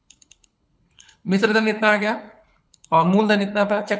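A man speaking Hindi in two short phrases, the first about one and a half seconds in and the second from about three seconds in. Before he speaks there are faint ticking clicks from a stylus writing on a tablet.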